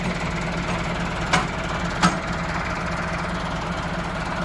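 Massey Ferguson 385 diesel tractor engine idling steadily, with two sharp knocks about a second and a half and two seconds in.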